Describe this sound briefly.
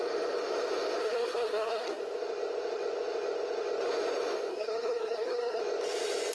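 Radio-controlled model tank standing still and making a steady rasping mechanical whir while its turret traverses and its gun elevates.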